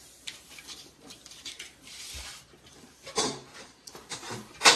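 Kitchen handling noises from working with dough and a baking tray: soft scuffs and light taps, a louder clatter about three seconds in, and the loudest clatter near the end.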